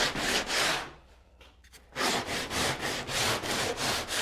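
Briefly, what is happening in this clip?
Coarse 40-grit sandpaper rubbed by hand over the bare western red cedar strips inside a kayak, in fast back-and-forth strokes. The strokes come in long runs.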